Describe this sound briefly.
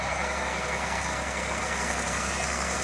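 Crawler bulldozer's heavy diesel engine running steadily, growing slightly louder over the stretch.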